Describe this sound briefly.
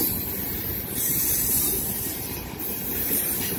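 Freight cars rolling past close by: a steady rumble and clatter of wheels on rail.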